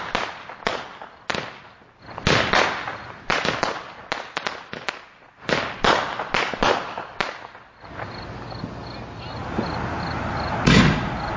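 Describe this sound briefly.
Aerial fireworks going off in quick succession.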